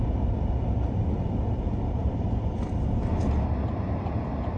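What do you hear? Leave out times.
Car driving on the road.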